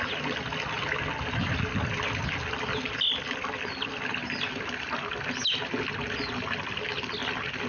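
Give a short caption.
Water from a garden hose spraying into a plastic tub, a steady splashing rush.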